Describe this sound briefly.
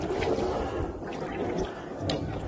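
Soft paddle strokes of a sit-on-top fishing kayak, with water trickling and dripping off the paddle blades as they dip and lift.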